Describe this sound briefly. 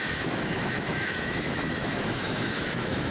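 125 mm angle grinder's abrasive disc cutting and grinding a steel railroad rail: a steady whine over harsh grinding noise.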